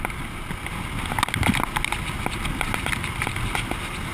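Mountain bike rattling down a grooved concrete track: irregular clicks and knocks from the frame and chain jolting over the ridges, with a denser cluster about one and a half seconds in, over a steady rush of tyre noise.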